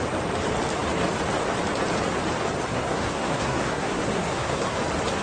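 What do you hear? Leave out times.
Steady rain falling, an even wash of noise with faint drop ticks here and there.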